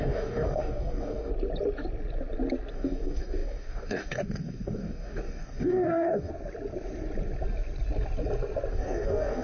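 Underwater sound picked up by a camera in its housing during a free dive: a dense, steady low rumble of water noise with gurgling. A single sharp click about four seconds in, and two short muffled pitched sounds, one near the middle and one near the end.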